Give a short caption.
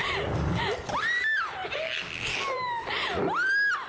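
A toddler laughing hard.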